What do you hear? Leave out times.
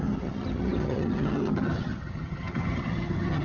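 Heavy timber-frame bent being pushed upright by hand.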